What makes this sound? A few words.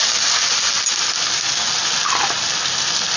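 frying food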